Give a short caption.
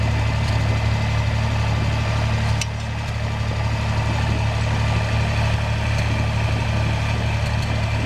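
1973 Massey Ferguson 135 tractor engine running steadily at idle.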